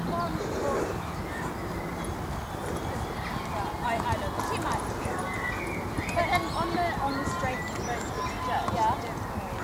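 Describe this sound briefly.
Hoofbeats of a horse trotting on a sand arena surface, muffled and steady, with faint voices behind.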